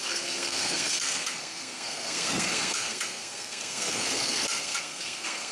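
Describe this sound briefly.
Automatic bottle-packing machine running: pusher arms and chain conveyors clatter with repeated sharp knocks over a steady hiss.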